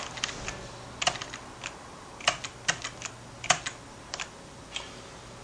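Computer keyboard keys being typed in short irregular clicks, about a dozen spread over a few seconds, entering numbers into a calculator program, over a faint steady low hum.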